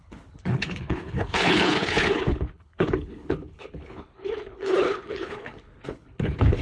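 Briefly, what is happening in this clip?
Dry horse feed being scooped and poured into a bucket: a run of knocks and clatters.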